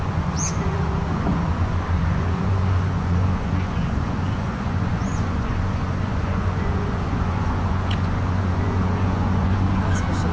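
Steady low hum of outdoor background noise, with two short high bird chirps: one about half a second in, one about five seconds in.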